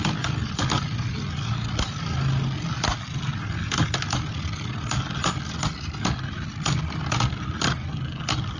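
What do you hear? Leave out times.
Spinning Beyblade tops clattering in a plastic stadium: irregular sharp clicks and knocks as they strike each other and the bowl, over a steady spinning whir. The first stretch sounds dull and muffled.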